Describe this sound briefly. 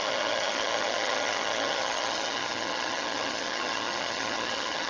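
Handheld hairdryer blowing continuously to dry a wet watercolour painting, a steady whir.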